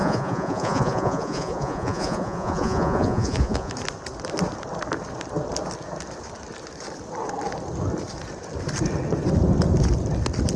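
Rainstorm in forest: rain with a heavy low rumble that swells about two and a half seconds in and again near the end, and many scattered sharp taps.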